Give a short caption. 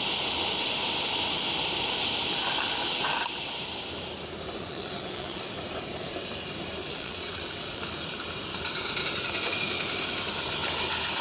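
Roundhouse Jack 0-4-0 live steam garden railway locomotive running with its train, a fast, even mechanical beat.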